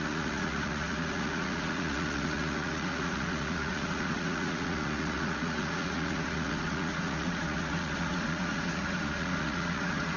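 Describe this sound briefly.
Steady mechanical hum of aquarium tank equipment such as a water pump, holding several constant tones with a faint higher whine above them.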